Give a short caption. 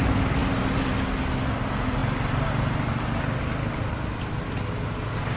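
Road traffic.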